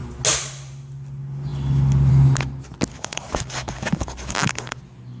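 Handling sounds: a sharp click about half a second in, a short rustle, then a run of irregular light clicks and knocks as a phone camera and a sectioned kayak paddle are handled.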